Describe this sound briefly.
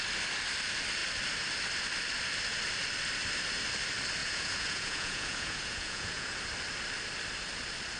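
Sea surf breaking and washing over shoreline rocks: a steady rush of foaming water that swells and eases.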